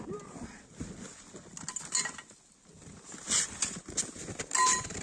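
An axe splitting firewood: three sharp chopping strikes on logs, a bit over a second apart, with the last one ringing briefly.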